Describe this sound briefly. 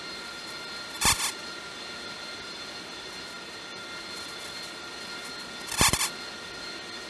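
Jet aircraft engine running steadily, a thin whine over a rushing hiss.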